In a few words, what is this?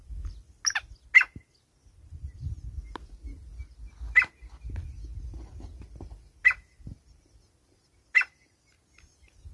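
francolin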